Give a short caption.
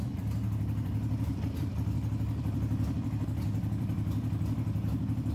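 Harley-Davidson Sportster 1200's air-cooled V-twin engine starting and running steadily.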